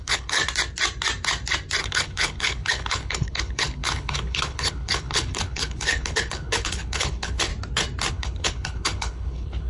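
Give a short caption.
A hand tool clipping and cleaning tulsi twigs.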